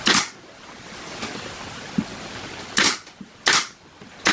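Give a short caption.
Pneumatic nail gun firing nails into an MDF speaker cabinet.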